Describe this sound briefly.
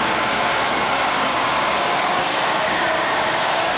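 KiHa 40 diesel railcar's engine revving up as it pulls away from a stop, with heavy surges of rumble.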